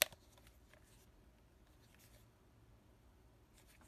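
A single sharp click from the plastic flashlight being handled, about a quarter of a second in, followed by faint rubbing and ticking of fingers on its plastic body.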